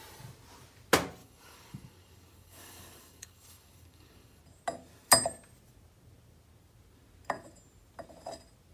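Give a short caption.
A run of scattered sharp clicks and light metallic taps, with some rubbing, as the piston and wrist pin of a chainsaw's two-stroke engine are taken off and handled.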